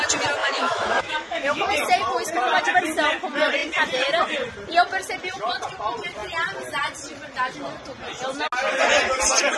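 People talking, with chatter around them.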